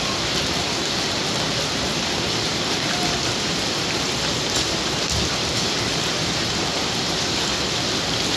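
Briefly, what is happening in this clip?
Steady rainfall, an even hiss with scattered faint drips, in a long spell of continuous rain.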